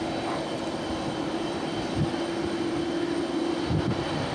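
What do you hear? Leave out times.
Boeing 747-400 jumbo jet's four turbofan engines running at low power as it taxis, a steady jet hum and whine.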